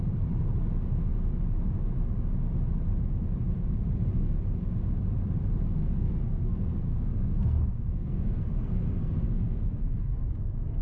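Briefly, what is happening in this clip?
Car driving along: a steady low rumble of road and engine noise.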